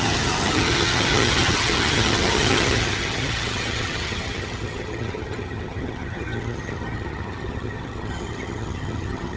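Class 37 diesel locomotive's English Electric V12 engine running as it hauls an engineering train of tank wagons past, with a strong low drone and rail noise. Loud at first, then fading from about halfway. The sound cuts off abruptly near the end.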